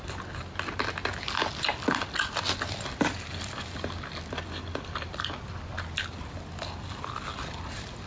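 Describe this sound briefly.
Mouth sounds of a person biting and chewing roast chicken wings.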